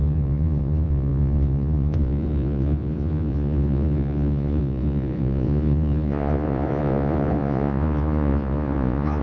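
Steady jet airliner cabin noise, a loud low rumble from the engines and airflow, heard from inside the cabin. From about six and a half seconds in it turns brighter and hissier.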